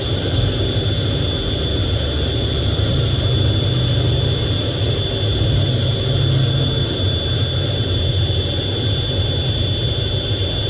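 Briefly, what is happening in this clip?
Twin jet engines of an F/A-18 heard from inside the cockpit, running steadily: a low rumble and hiss with a constant high whine over it.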